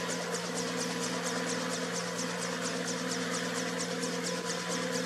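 Bell 47G2 helicopter with a 260 hp Lycoming engine running steadily on the ground, main rotor turning. A steady engine drone is topped by an even, rhythmic high-pitched swish, about five a second.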